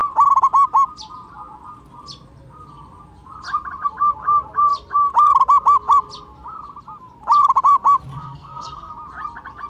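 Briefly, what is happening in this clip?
Zebra doves (perkutut) singing: repeated bouts of rapid staccato cooing notes, some loud and close, others fainter, with short pauses between bouts.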